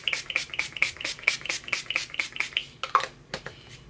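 Maybelline Master Fix setting spray misted onto the face from its pump bottle: a rapid run of about twenty short spritzes, several a second, stopping a little after three seconds in.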